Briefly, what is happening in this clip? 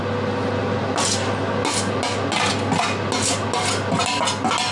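An immersion hand blender runs steadily in a pot of thick vegetable sauce.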